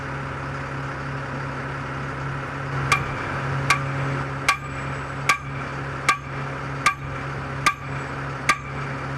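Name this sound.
hammer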